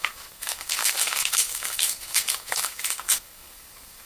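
Small shiny plastic component bag crinkling and crackling as it is handled and opened by hand, in a quick irregular run of crackles that stops shortly before the end.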